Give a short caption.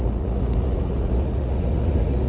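Harley-Davidson Road King's Milwaukee-Eight V-twin running at road speed, heard from the saddle with wind rush.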